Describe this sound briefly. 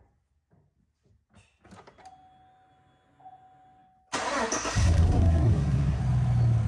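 A few faint clicks.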